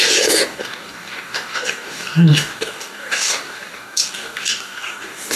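Close-up eating sounds: a few bursts of chewing on a mouthful of zucchini and pork soup with rice, with a brief hum of approval about two and a half seconds in.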